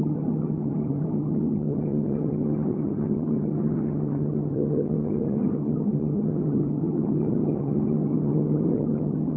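Steady low rumble of underwater ambience, with no distinct events.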